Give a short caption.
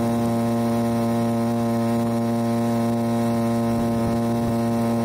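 Stick welder's transformer humming steadily at idle, switched on and ready to strike an arc; the hum wavers briefly a few times.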